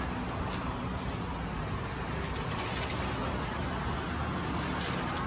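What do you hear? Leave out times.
Steady road traffic noise with a low, even hum, and a few faint clicks.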